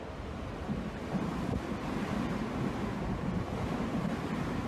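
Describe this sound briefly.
Electric train passing through a station at high speed without stopping.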